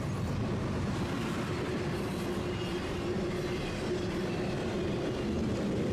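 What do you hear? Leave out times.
CSX intermodal freight cars, carrying trailers and double-stack containers on well cars, rolling past at speed: a steady loud rumble of steel wheels on rail with clickety-clack over the rail joints.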